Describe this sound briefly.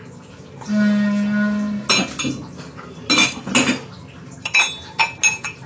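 Glasses and dishes clinking and knocking as they are handled and set in place.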